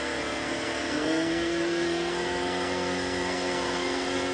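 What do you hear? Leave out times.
A motorboat's engine running steadily under way, held short of full throttle.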